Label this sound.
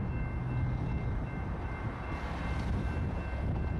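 diesel locomotive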